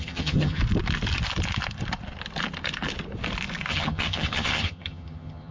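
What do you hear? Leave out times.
Plastic blister packaging crinkling and clicking in a run of quick, irregular crackles as new motorcycle clutch and brake levers are pulled out of it.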